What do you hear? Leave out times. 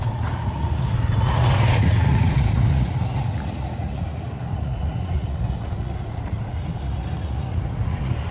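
Vehicles passing close by on a dirt road over a steady low rumble.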